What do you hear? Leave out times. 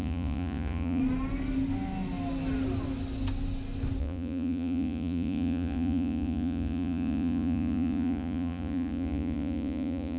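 Volvo excavator's diesel engine running steadily under load, heard from inside the cab, with a hydraulic whine that rises and falls a few times as the boom swings, digs and dumps.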